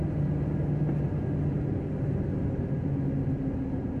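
Ford Ranger pickup heard from inside the cab while driving: a steady low engine drone over road noise, its note shifting slightly about three seconds in.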